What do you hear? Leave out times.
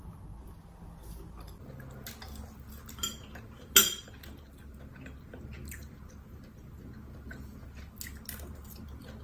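Close-up eating sounds: chewing and biting on chicken and fried rice, with a metal spoon clicking against the bowl.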